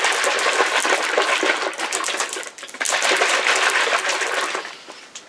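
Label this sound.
handling noise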